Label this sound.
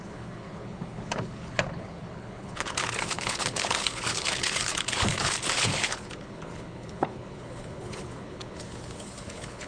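kitchen knife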